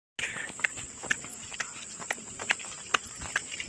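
Footsteps on a dry dirt path, irregular scuffing and crunching steps about two or three a second as people climb a steep hillside. The steps begin after a moment of silence at the start.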